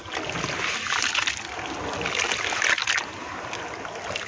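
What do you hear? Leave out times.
Hands crumbling gritty chunks of red dirt into a basin of water and squishing the wet mud. There is a continual splashing and sloshing, with many small sharp splats as pieces drop into the water.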